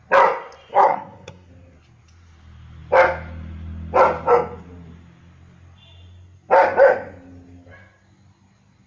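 German shepherd barking: seven loud, short barks, mostly in quick pairs, with pauses of a second or two between the groups.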